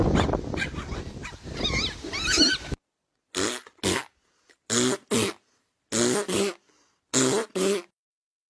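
Small puppy giving short barks, mostly in quick pairs, with dead silence between them. Before that comes a short stretch of noisy outdoor sound with a dog's high yelps.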